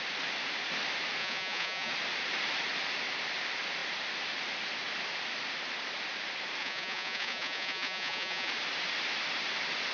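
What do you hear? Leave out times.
Heavy rain falling steadily: an even, unbroken hiss of a downpour.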